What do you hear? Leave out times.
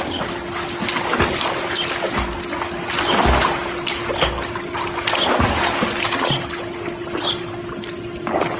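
Water splashing and trickling from a person swimming in a pool, irregular strokes and kicks breaking the surface.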